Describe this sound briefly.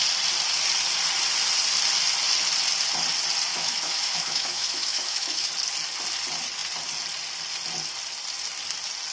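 Mashed ripe jackfruit pulp sizzling in hot ghee in a non-stick frying pan while a wooden spatula stirs it. The steady sizzle slowly grows quieter.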